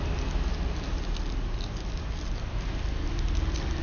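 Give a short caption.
Small aluminium-foil packet crinkling as it is opened and its powder shaken out, over a steady low background rumble.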